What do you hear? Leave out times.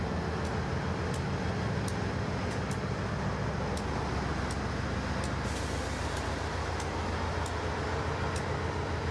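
Union Pacific GE diesel-electric locomotives, AC45CCTE #5433 and AC44CW #6563, running as they roll slowly past with a steady engine hum.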